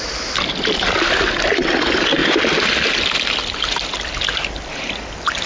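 Water splashing and sloshing close by for a few seconds, over the steady sound of a river running.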